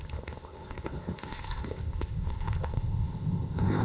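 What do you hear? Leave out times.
Underwater sound around a diver.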